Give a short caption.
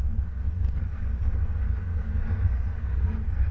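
Steady low rumble of a car driving along a snow-packed road.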